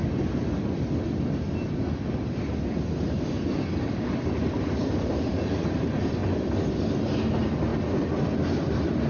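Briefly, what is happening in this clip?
Freight cars of a CSX mixed freight train (tank cars, covered hoppers and gondolas) rolling past: a steady, continuous rumble and clatter of steel wheels on the rails.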